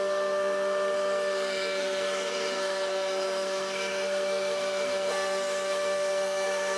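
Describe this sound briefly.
Benchtop thickness planer running with a steady motor whine as wooden strips are fed through it.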